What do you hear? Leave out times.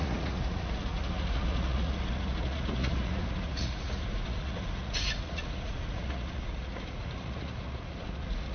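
M62 diesel-electric locomotive's two-stroke V12 engine running with a steady low throb as the locomotive rolls slowly through the yard.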